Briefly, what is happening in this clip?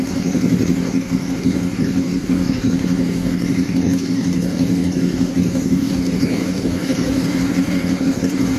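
Ducati Desmosedici RR's 90-degree V4 motorcycle engine being started.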